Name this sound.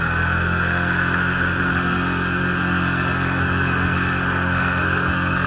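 snowmobile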